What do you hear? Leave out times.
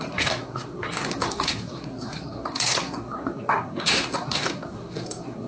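Jindo-mix dog crunching and chewing a chicken-foot treat.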